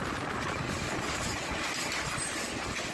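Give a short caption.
Passenger train running along the track, heard from an open carriage window: a steady rumble of wheels on rails with clattering.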